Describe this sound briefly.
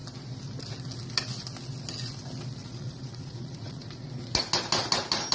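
A spoon stirring and scraping nearly dry white rice in a stainless steel saucepan, over a steady faint hiss.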